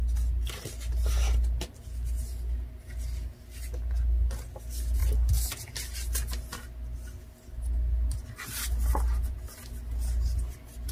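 Photo prints and paper being handled and shuffled on a work table: soft rustling and sliding, with dull low bumps on and off as they are set down.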